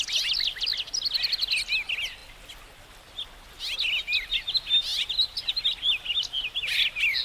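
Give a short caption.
A flock of European starlings and red-winged blackbirds chattering: repeated bursts of rapid high chirps, clicks and short whistles.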